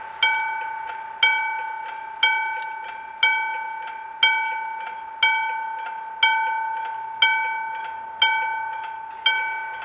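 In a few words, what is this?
crossing bell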